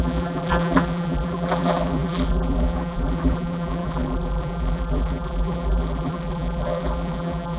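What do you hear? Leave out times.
Diesel engines of an excavator and dump trucks running.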